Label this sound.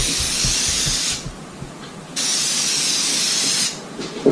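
spray paint can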